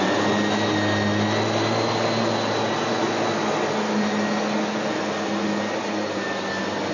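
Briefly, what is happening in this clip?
Shark Navigator upright vacuum cleaner running: a steady motor hum with a faint high whine that swells louder a few times.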